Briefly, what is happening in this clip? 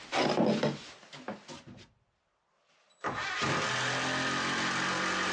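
Saw cutting the wooden roost legs to an angle: a run of irregular rasping strokes and knocks on wood.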